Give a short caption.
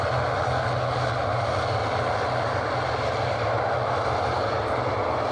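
ATR twin-turboprop airliner taxiing close by: steady drone of its turboprop engines and six-bladed propellers.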